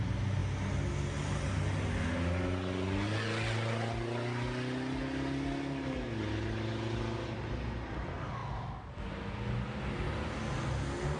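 Exhaust note of a Mitsubishi Triton Commonrail diesel pickup through a full stainless steel exhaust system, climbing in pitch under acceleration for a few seconds, then dropping off about six seconds in and running on steadily.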